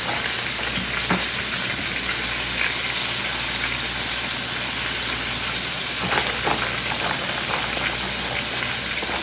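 Flour-battered chicken frying in hot oil in a skillet, a steady sizzle, with a few faint clicks from handling.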